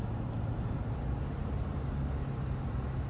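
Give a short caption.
Car driving: steady engine hum and road noise.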